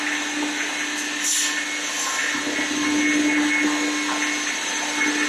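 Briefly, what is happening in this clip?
Anderson CNC router running: a steady whine with a rushing noise under it, swelling louder in stretches, with a few brief sharp ticks.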